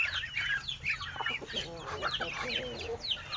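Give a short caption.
Farmyard chickens clucking among a crowd of young chicks peeping, many short high peeps overlapping one another.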